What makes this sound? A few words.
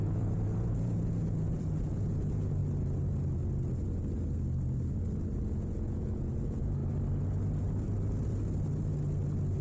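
motorcycle engine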